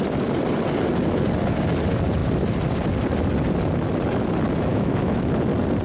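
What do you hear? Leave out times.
Helicopter rotor and engine noise, loud and steady.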